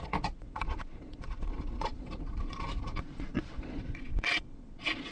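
Small screwdriver working the back-cover screws out of a plastic cassette player's case: faint scattered clicks and scrapes, with two louder plastic clacks near the end.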